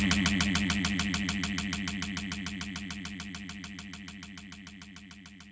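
The fading tail of a Brazilian funk track: a fast, buzzy pulsing loop that dies away steadily, gone about three-quarters of the way through.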